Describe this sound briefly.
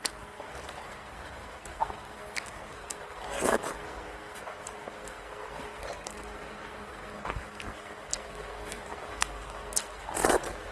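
Close-up eating sounds of rice and dal eaten by hand: faint wet squishing as the fingers mix it, with soft smacks and clicks of chewing.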